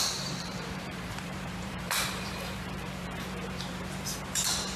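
Golf club heads striking balls off driving-range mats: two crisp clicks about two seconds apart with a brief ring, and a fainter third click near the end.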